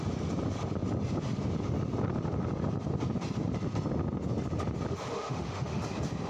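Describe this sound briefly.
Passing Indian Railways passenger train, hauled by an electric locomotive, running by on the adjacent track close to the microphone: a steady loud rumble of wheels on rail with rapid clicking as the coach wheels cross the rail joints.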